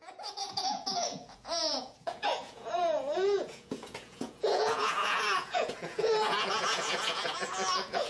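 Baby laughing heartily in strings of laughs, near-continuous over the second half.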